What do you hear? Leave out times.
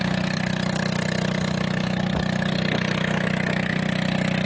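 A small boat's motor running steadily at constant speed, one unchanging low engine note throughout.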